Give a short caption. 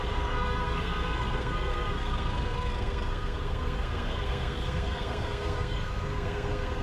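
Car horns honking in jammed city traffic.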